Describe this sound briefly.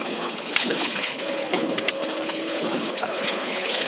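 Volvo 940 rally car's engine, heard from inside the cabin, driven hard on a gravel stage. The engine note keeps rising, breaking off and falling as the driver changes gear and takes the corners, over steady road noise with frequent sharp clicks of gravel striking the car.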